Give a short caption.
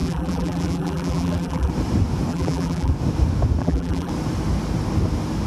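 Wind buffeting the microphone out on open sea: a steady, gusty rumbling rush, heaviest in the deep end, over the wash of the sea.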